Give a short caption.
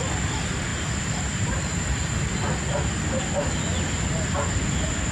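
Outdoor evening ambience: a steady high-pitched insect drone over a low rumble.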